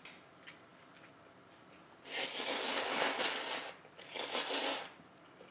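A person slurping yeolmu noodles from the broth in two long slurps. The first starts about two seconds in and lasts over a second; the second is shorter.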